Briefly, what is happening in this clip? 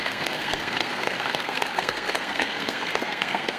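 Audience applauding.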